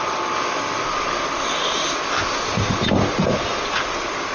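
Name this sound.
room tone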